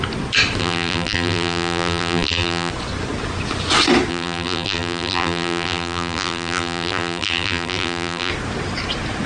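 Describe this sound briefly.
Close-miked eating of rotisserie chicken by hand.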